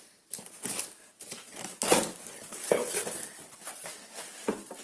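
Packing tape on a cardboard shipping box being slit with a cutter, then the cardboard flaps pulled open, giving a series of sharp scrapes, rips and crinkles about a second apart.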